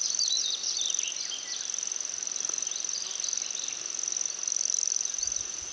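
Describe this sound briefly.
Outdoor summer ambience: insects trilling in a steady high-pitched drone.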